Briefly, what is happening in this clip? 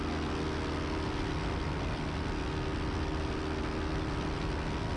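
Paramotor's Miniplane Top 80 two-stroke engine and propeller running steadily in flight.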